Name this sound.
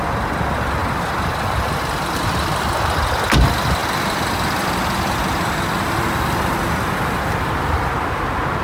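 car door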